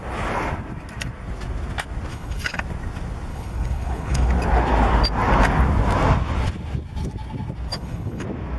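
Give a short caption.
Wrench clicking and clinking on the wheel bolts of a BMW E46 as they are unscrewed: a run of short metallic clicks and rattles.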